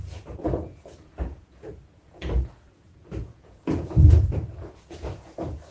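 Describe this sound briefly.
Irregular dull thumps and taps from hands batting inflated rubber balloons and feet stepping and hopping on a tiled floor.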